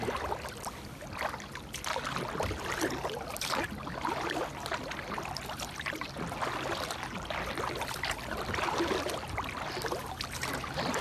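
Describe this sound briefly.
Kayak paddle working on calm river water: repeated splashes and drips as the blades dip in and lift out, stroke after stroke.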